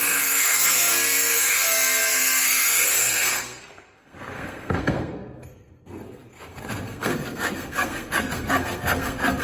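Circular saw running as it cuts through a wooden rafter board, stopping about three and a half seconds in. After a short lull, a hand saw is worked back and forth in quick strokes, finishing the corners of the bird's-mouth notch.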